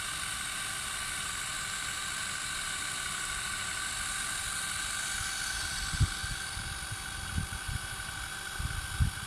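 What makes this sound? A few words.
motor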